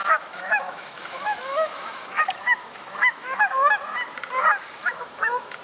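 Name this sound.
goose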